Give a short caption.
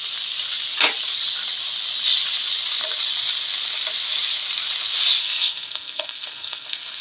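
Spinach, tomato and shallots frying with a faint steady sizzle in an oiled pan while a slotted spatula stirs them, with light scrapes and taps against the pan.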